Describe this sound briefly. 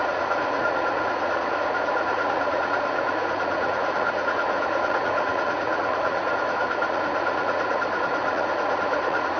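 Metal lathe running steadily as it turns a steel pin with a carbide tool, a constant motor and gear whine with cutting noise.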